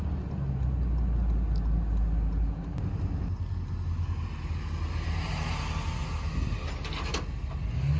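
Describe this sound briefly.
Pickup truck driving at low speed, engine and road noise heard from inside the cab.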